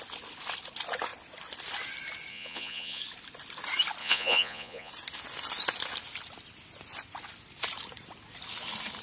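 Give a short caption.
Feet and hands working through shallow muddy water and water hyacinth: irregular wet sloshes, squelches and leaf rustles.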